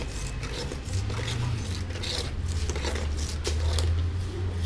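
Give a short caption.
Old polarizer film being scraped and peeled off the glass of an LCD panel, heard as a run of short, irregular scraping and tearing strokes over a faint low hum.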